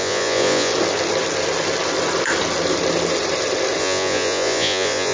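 Chicken pieces and vegetables simmering in their juices in a steel pot on the stove, a faint steady bubbling. One short click comes about two seconds in.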